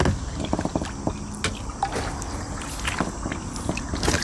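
Irregular light knocks and clicks, a few of them sharper, from fishing tackle being handled while a hooked crucian carp is landed.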